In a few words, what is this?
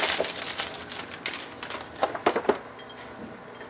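plastic wrap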